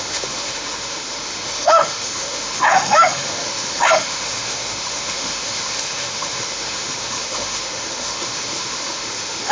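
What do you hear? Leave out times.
A dog barking in short, high-pitched yaps, in three bursts of several barks each, over the steady rush of storm-drain water gushing from a pipe into a rocky stream.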